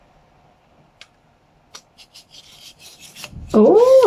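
Telescoping metal pole of a selfie-stick tripod being pulled out: a few clicks, then a dry rubbing rasp of the sliding tubes in the second half. Near the end comes a short, wordless vocal exclamation that rises and falls in pitch, the loudest sound.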